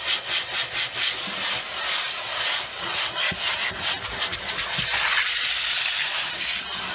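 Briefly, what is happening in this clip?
Vacuum cleaner running, with its plastic crevice nozzle dragged in repeated strokes across car carpet, giving a steady rubbing scrape over the suction noise.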